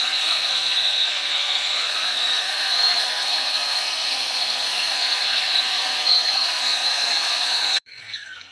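Handheld angle grinder with an abrasive disc grinding a steel rubber-tapping knife blank: a steady high whine over harsh grinding noise. It cuts off suddenly about seven and a half seconds in.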